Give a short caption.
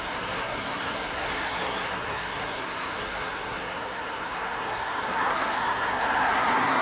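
Street traffic: steady road noise.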